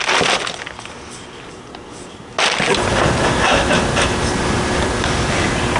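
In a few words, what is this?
plastic bag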